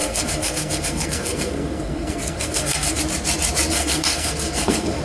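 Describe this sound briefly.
Sesame cookie dough being rubbed quickly back and forth over a flat handheld metal grater.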